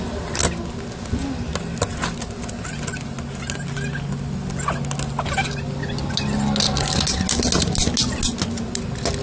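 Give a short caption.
Hard plastic clicks and knocks as a PS5 power supply board is handled and fitted back into its black plastic casing.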